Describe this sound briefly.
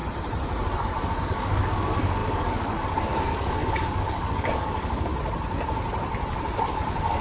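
Royal Enfield Himalayan's single-cylinder engine running at low speed as the bike crawls over a rough gravel road, with a steady high hum over the rumble.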